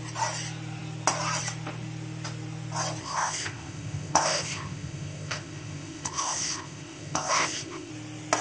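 Metal spatula scraping and stirring macaroni around a metal kadai, in repeated short strokes roughly one a second, over a steady low hum.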